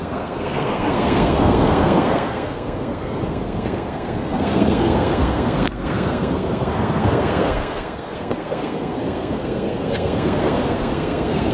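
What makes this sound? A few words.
surf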